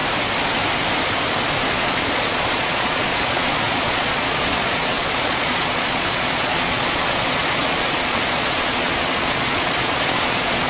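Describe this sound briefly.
Heavy tropical rain pouring down: a loud, steady, dense hiss of downpour.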